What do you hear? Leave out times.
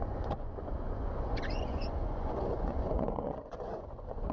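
Skateboard wheels rolling on smooth concrete with a steady rumble, broken by several sharp clacks of the board hitting the ground as the skater pops tricks.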